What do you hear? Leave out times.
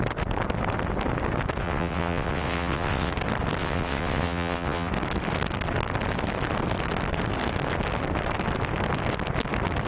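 Strong wind at sea buffeting the microphone in a steady, loud rush of noise without a break.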